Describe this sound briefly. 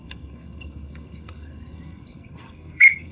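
Yellow-vented bulbul calling in short, loud, bubbly notes.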